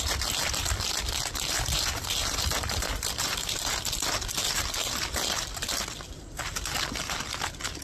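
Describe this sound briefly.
Leaves and brush rustling and crackling close against the phone's microphone.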